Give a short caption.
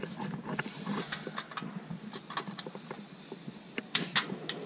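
Iwatani ZM-1 portable butane cassette stove being handled.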